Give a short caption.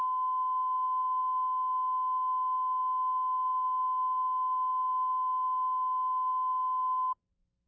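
Videotape line-up test tone.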